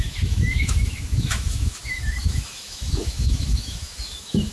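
Outdoor ambience: faint, short bird chirps over a low, uneven rumble on the microphone.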